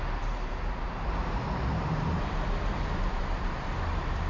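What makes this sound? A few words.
vehicle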